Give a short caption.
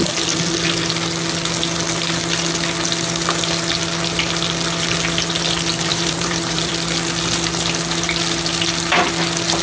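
Battered catfish fillets deep-frying in a pot of hot oil, a steady sizzle with a few sharp knocks.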